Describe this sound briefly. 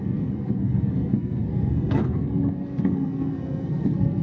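Small Komatsu crawler bulldozer's diesel engine running steadily under load as it pushes dirt, with scattered sharp clanks.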